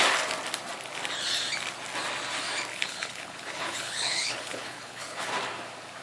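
Wrapping paper crinkling and tearing in several bursts as an Alaskan Malamute rips at a wrapped present with its mouth.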